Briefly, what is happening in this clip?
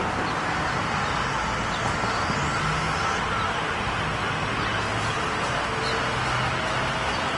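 A road vehicle driving past.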